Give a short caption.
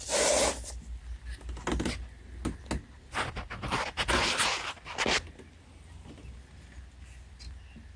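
Handling noise: an old cardboard box and a cloth sheet being moved about, rustling and scraping.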